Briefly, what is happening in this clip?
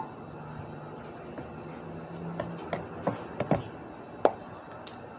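A handful of sharp clinks and knocks of a metal cooking utensil against cookware.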